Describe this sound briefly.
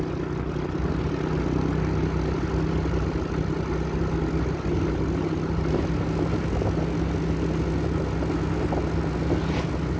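Vehicle engine running at a steady pace while travelling.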